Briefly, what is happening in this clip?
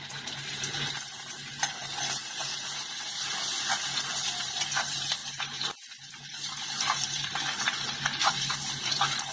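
Chopped onions sizzling in hot mustard oil in a metal kadai, with a metal spatula scraping and clicking against the pan as they are stirred. A steady low hum runs underneath.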